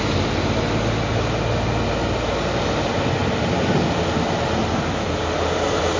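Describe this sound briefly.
Diesel engine of a Mercedes-Benz Axor cargo truck running steadily under load as the truck pulls slowly up the hill and past, with a deep, even hum throughout.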